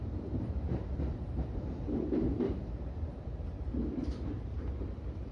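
JR E233 series electric train running, heard from inside the front car: a steady low rumble with a few sharp clacks of wheels over rail joints and points, the clearest about two and a half seconds in and again about four seconds in.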